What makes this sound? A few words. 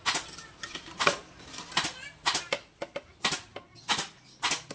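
bamboo tapping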